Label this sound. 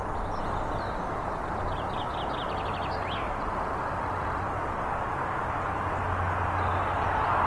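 golf club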